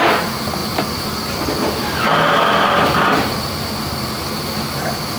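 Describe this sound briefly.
Sewer inspection camera's push cable being pulled back out of a cast iron drain line in short pulls.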